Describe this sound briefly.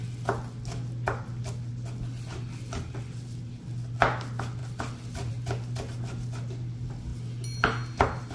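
Kitchen knife chopping green bell pepper and onion on a wooden slab cutting board, the blade knocking on the wood in uneven strokes.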